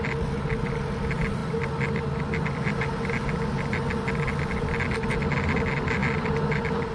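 Bicycle riding on asphalt: a steady rumble and vibration from the tyres and frame, with a constant hum and quick, irregular rattling ticks.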